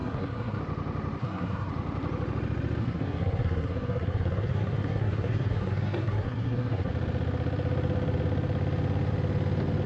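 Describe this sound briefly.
Honda Rebel 1100's parallel-twin engine running, its note shifting in steps.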